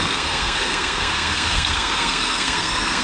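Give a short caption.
Steady rushing of a river running high, with a few faint low bumps.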